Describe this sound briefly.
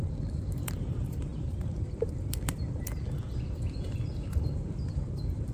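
Open wood fire crackling: scattered sharp pops over a steady low rumble, with birds chirping faintly.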